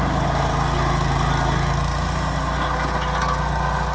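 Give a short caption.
Vermeer stump grinder's gasoline engine running steadily under load while its cutter wheel grinds into a tree stump.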